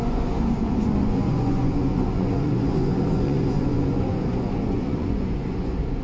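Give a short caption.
Inside a Mercedes-Benz Citaro G C2 articulated city bus on the move: steady engine and road rumble, with the engine note slowly rising and falling as the bus speeds up and slows.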